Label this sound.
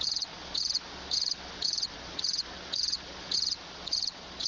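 cricket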